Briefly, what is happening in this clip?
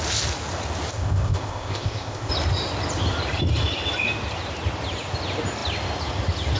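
Footsteps and a few sharp knocks over a low, uneven rumble, with faint chirps in the background.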